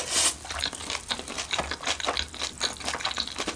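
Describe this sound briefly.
Close-miked crunching and chewing as someone bites into crispy fried chicken, with sharp crackles of the breaded crust.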